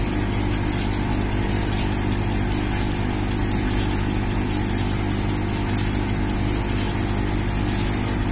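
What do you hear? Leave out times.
Mechanical alarm wristwatch ticking.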